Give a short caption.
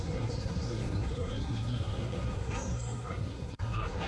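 Small songbirds sing short high trilled phrases a few times over a low steady rumble.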